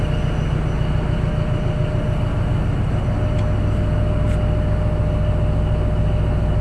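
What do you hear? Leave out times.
Tugboat's diesel engine running steadily under way: a constant low rumble with a thin steady whine above it.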